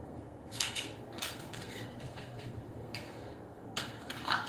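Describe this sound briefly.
Hands handling lamp parts and a plastic wrapper during assembly: a few brief clicks and rustles.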